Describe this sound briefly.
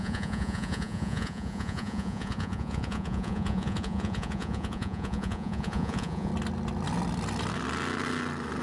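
Two drag cars idling loudly side by side at the starting line.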